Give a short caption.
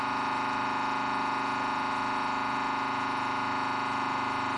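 Hydraulic press's pump running with a steady whining hum while the press is under load, pressing down on a plastic Coca-Cola bottle.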